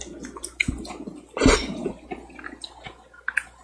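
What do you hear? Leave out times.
Kitchen knife working on a Korean melon (chamoe) by hand: a run of soft scrapes and clicks as the blade peels and cuts the fruit.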